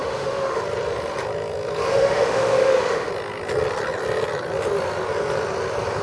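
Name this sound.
electric motor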